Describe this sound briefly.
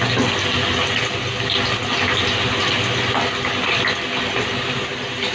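Sliced onion deep-frying in hot oil: a steady sizzling hiss with scattered crackles and pops.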